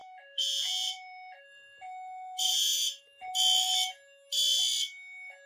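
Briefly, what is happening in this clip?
Two ceiling-mount fire alarm horn strobes, a System Sensor L-Series LED and a Spectra Alert Classic, sounding together on System Sensor sync in the code-3 temporal evacuation pattern.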